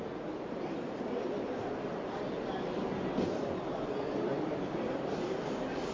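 Indistinct babble of many people talking at once in a large hall, a steady murmur with no single voice standing out.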